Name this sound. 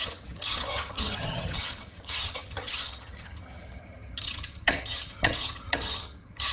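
ratchet wrench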